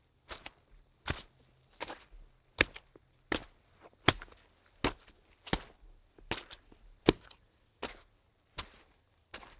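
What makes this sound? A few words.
footsteps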